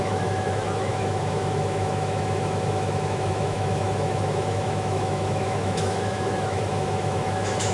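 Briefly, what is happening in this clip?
Laser cutter running while cutting 6 mm Perspex sheet: a steady mechanical hum.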